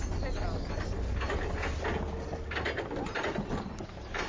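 Hand-cranked deck winch on a sailing clipper being worked, its ratchet pawl giving a run of irregular clicks, over a low rumble that eases off about three seconds in.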